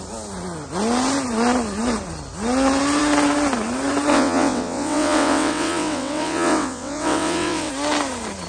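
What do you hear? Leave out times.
Electric string trimmer running, its motor pitch rising and falling again and again as it speeds up and bogs down.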